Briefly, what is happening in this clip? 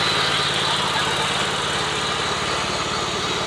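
MTD riding lawn mower's small petrol engine running steadily.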